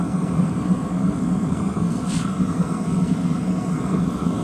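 Steady, loud low roar of running workshop machinery, with a short hiss about two seconds in.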